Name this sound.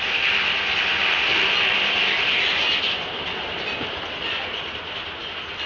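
circular sawmill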